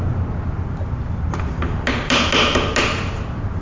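A hammer tapping a hardwood dowel held against the notched spring preload collar of an electric dirt bike's rear shock, about seven quick, light taps in a row from halfway in. Each tap turns the collar a little further to compress the spring and raise the preload.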